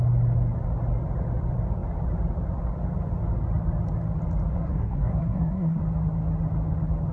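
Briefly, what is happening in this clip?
Steady low engine and road drone inside a car's cabin while cruising at about 40 to 50 mph.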